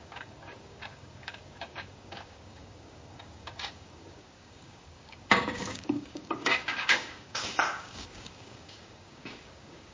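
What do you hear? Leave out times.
Small metallic clicks as a bolt is handled in an aluminium extrusion rail.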